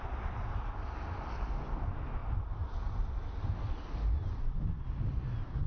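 Wind buffeting the microphone in uneven gusts, over the steady wash of surf breaking on the rocks below.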